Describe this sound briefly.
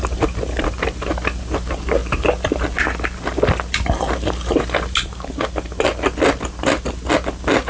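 Close-miked chewing of rose-sauce tteokbokki rice cakes: dense wet smacking and clicking mouth sounds.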